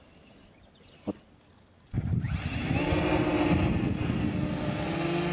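Electric motors and propellers of a large homemade four-motor RC airplane cut in loudly a little over one and a half seconds in. They rise in pitch, then hold a steady whirring whine as the plane takes off.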